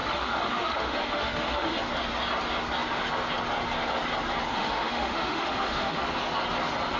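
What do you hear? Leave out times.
Tinplate model trains running on the layout's track: a steady rumble of wheels and motors with fine rapid clicking, over a steady low hum.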